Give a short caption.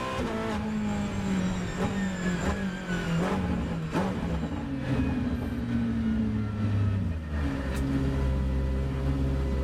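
Ferrari 458 GT3's V8 engine heard from inside the cabin, running hard.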